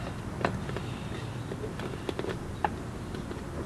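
A few faint, scattered clicks and taps of small plastic parts being handled: a zip tie being fed through a 3D-printed shoulder ring and the drilled holes in a fiberglass costume torso.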